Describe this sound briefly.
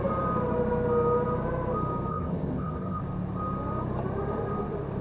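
Excavator travel alarm beeping at an even rate over the steady low hum of diesel engines.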